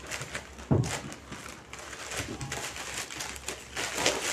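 Plastic courier mailer bag crinkling as a child pulls and handles it to open it, with one dull knock about a second in.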